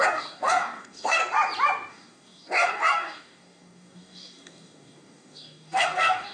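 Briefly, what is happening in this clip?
Dog yapping in quick pairs and threes of sharp barks.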